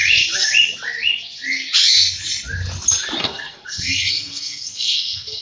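Many caged lovebirds chattering and screeching together, with a quick run of short rising chirps in the first half and a louder harsh burst of calls about one and a half seconds in.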